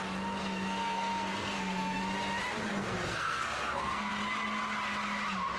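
Toyota HiAce rally van's engine held at high, steady revs as it slides through a tight turn, with tyres squealing. The revs dip briefly about halfway through and again near the end.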